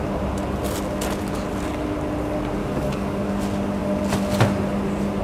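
Steady low mechanical hum of room equipment, with a few faint rustles and small clicks, the first as baking paper is peeled off a sponge cake.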